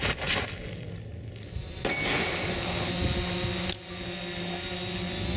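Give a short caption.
Pistol shots fired in quick strings of several shots, with short pauses between strings.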